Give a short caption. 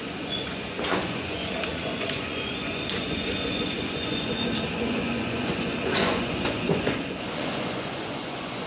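Small steel utility trailer rolling over concrete with a steady rumble.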